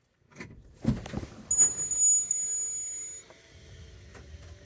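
Rear liftgate of a 2009 Chevrolet Suburban opening on the key fob's command. A thud about a second in is followed by a high steady tone with a few beeps, then a steady motor hum.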